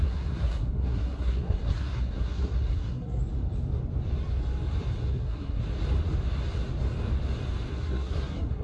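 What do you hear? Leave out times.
Interior sound of a KiHa 40 diesel railcar under way: a steady low rumble of its diesel engine and wheels running on the rails.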